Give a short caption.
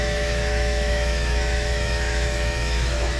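Andis corded electric grooming clipper running steadily, a constant buzzing hum, as it is worked over a dog's belly to shave the coat.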